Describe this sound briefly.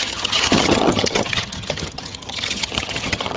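Plastic Oreo biscuit wrappers being crinkled and torn open by hand.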